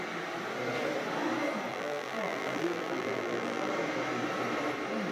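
Scale RC hydraulic construction machines working: a steady high whine of their hydraulic pumps and electric motors over a dense background of many voices.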